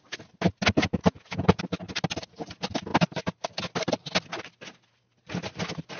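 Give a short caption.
Rigid polyurethane foam insulation being broken and pulled out of a refrigerator cabinet by hand and with a claw hammer: an irregular crackle of snapping, crunching and scraping, with a couple of brief pauses.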